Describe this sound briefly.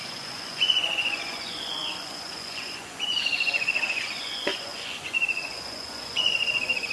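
Outdoor insect chorus.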